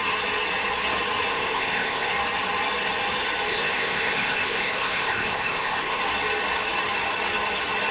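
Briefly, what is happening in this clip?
Steady hissing rush from a working steam boiler's brass valve fittings, with a thin stream of water running from a pipe into a metal cup.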